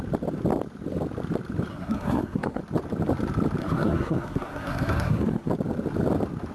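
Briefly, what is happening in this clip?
Wind buffeting the microphone aboard a small open fishing boat, with many short knocks and thumps against the boat as a wahoo is landed and handled at the gunwale.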